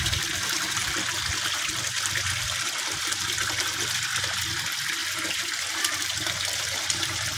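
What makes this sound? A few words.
flowing water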